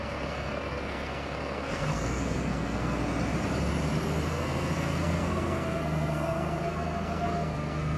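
DAF fire engine's diesel engine pulling away, revving up about one and a half seconds in as the truck gathers speed, then easing off near the end.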